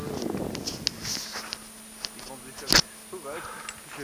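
A single sharp knock, short and much louder than anything else, about three seconds in, after a stretch of indistinct talking.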